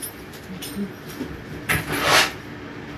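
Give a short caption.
Handling sounds: a few sharp knocks and clicks.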